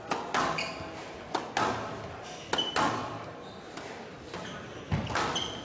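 Squash ball being hit back and forth: about four pairs of sharp smacks, racket striking the ball and the ball hitting the wall a fraction of a second later, each echoing briefly in a large hall.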